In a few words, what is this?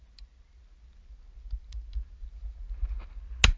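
shotgun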